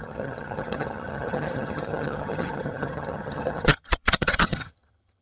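Onboard-camera audio from a GPToys Luctan S912 electric RC truck running over a rough dirt trail: a steady rumble of wheels and motor. About four seconds in, a burst of hard knocks and scrapes lasts about a second, then the sound cuts off.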